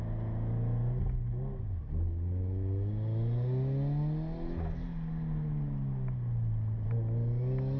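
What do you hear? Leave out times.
Turbocharged Scion FR-S's 2.0-litre flat-four engine heard from inside the cabin under hard driving, the revs climbing and dropping several times as the car accelerates and lifts off.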